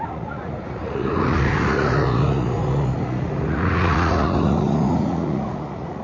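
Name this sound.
vehicle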